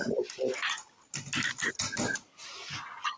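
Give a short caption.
Typing on a computer keyboard: a quick run of clicking keystrokes entering a short word.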